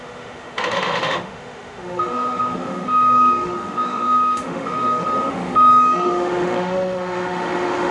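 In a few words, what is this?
skid steer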